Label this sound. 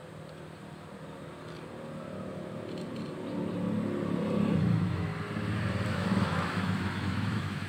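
engine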